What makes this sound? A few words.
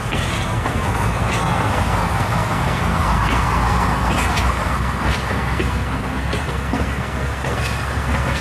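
train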